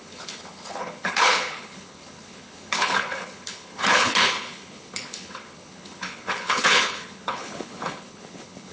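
Plastic toy bucket and the toys inside it knocking and rattling as puppies root into it and bump it, in several separate clatters, the loudest about one, four and six and a half seconds in.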